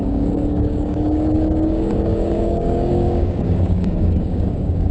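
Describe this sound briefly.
2009 Mustang GT's 4.6-litre V8, heard from inside the cabin while it is driven hard on a race track, with road and tyre noise.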